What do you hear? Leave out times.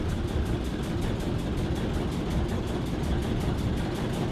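Two ALCO diesel switcher locomotives, an S4 and an S7, idling together, their turbocharged six-cylinder 539 diesel engines running steadily.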